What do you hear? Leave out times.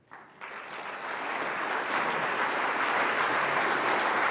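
Concert audience applauding.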